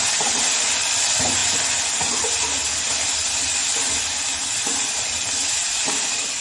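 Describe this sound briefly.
Diced potatoes and broccoli frying in oil in a metal kadhai, sizzling steadily while a spatula stirs and scrapes against the pan.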